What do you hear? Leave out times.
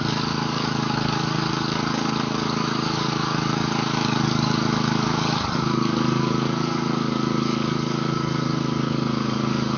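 Engine of a VARI single-axle walking tractor running steadily as it pulls a tine cultivator through the garden soil.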